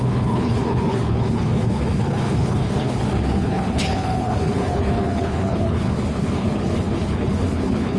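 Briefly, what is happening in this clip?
Inside the carriage of a Sydney Trains Millennium electric train slowing toward a station: a steady low rumble of wheels and running gear.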